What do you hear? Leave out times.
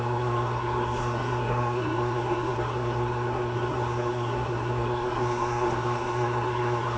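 Wood lathe running at a steady speed, a constant motor hum with a higher steady whine, as an acrylic pen blank on its mandrel is polished with a cloth.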